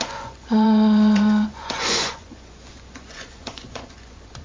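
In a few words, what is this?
knitting needles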